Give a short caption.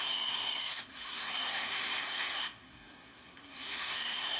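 Power drill boring a hole in the car's body trim for the backup camera. It runs in three bursts with short pauses between, and each burst starts with a rising whine as the drill spins up.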